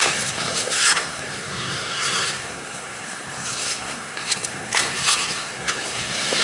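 Light handling sounds of a knife and its leather sheath: a few sharp clicks, the loudest about four and a half seconds in, over faint rustling.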